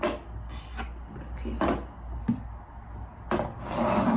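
Unpacking noises: three sharp knocks as containers and other items are set down and moved, then a short rustle near the end from rummaging in a cardboard box.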